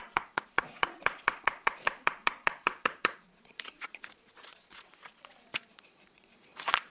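Hammer blows on a steel point chisel cutting into stone, a quick even run of about six strikes a second that stops a little over three seconds in. A few scattered taps follow, with a short cluster of blows near the end.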